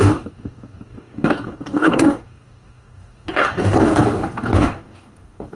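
Metal kitchen utensils clattering and scraping in a wooden drawer as someone rummages through it, in three short bursts of rattling, each ending in a knock.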